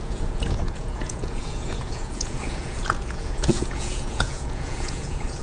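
A person chewing a soft sugar-free marshmallow close to the microphone: quiet wet mouth sounds with small scattered clicks, a few sharper ones in the middle.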